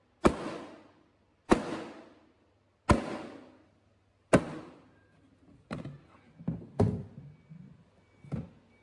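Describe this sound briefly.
Blue plastic stackable industrial crate (model 5510) slammed hard against a concrete floor again and again in a strength hit test.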